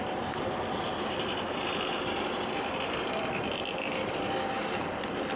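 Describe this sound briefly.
Steady outdoor background rush, with faint steady hum and a few light clicks.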